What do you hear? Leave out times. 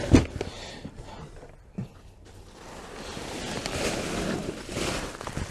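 Plastic fertilizer sacks and a cardboard box rustling and crinkling as they are handled.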